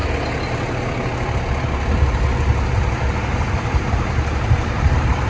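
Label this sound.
fire truck engine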